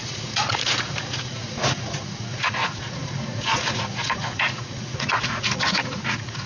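Chef's knife chopping bell pepper on a wooden cutting board: irregular knocks of the blade meeting the board, about one or two a second, over a steady low hum.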